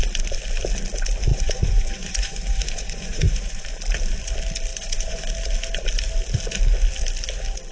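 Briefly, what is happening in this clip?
Underwater ambience on a coral reef: a dense, continuous crackle of tiny clicks over a low rumble of moving water.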